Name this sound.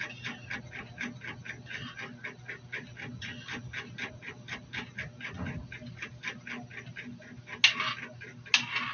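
wok stirring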